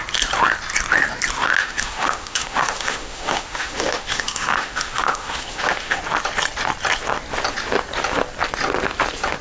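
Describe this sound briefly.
Close-up crunching and chewing of pieces of baked, unglazed terracotta clay pot.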